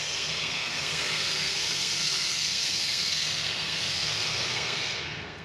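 A loud, steady hiss of rushing air that drops away sharply about four and a half seconds in.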